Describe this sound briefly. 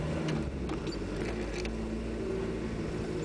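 Diesel van's engine and road noise heard from inside the cab while driving, the engine note rising and falling as the van speeds up and eases off, with a few short knocks and rattles.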